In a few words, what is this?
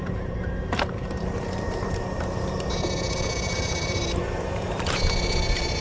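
electrofishing device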